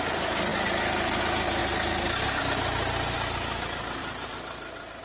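Land Rover Freelander's engine running as the vehicle drives through snow, the sound fading out gradually over the last few seconds.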